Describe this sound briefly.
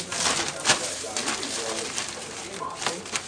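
Battered chicken frying in the hot oil of a Farberware electric deep fryer: a steady crackling sizzle, with the rustle of a plastic bag as more pieces are coated.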